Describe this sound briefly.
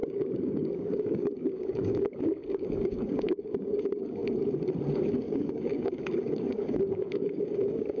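Muffled underwater sound picked up by a camera below the surface: a steady low rumble with faint clicks and crackles scattered through it.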